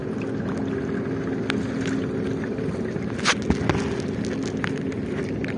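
A boat engine running with a steady drone. Around the middle come two sharp knocks, a little under half a second apart.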